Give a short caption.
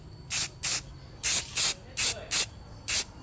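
A handheld rotary tool with a small wire brush scouring rust off a metal coffee-grinder part.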